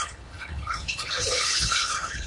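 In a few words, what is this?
freight train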